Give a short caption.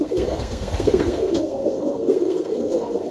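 A flock of Alföldi-Körösi tumbler pigeons cooing continuously, many birds' low, rolling coos overlapping. A few brief, louder noises stand out now and then.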